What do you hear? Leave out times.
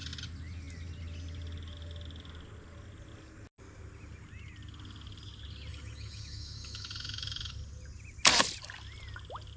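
Short pulsed animal trills come and go over a steady low rumble.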